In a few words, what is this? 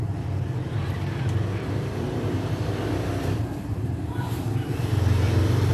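cat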